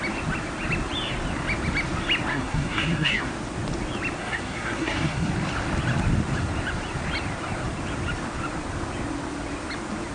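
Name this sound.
wigeon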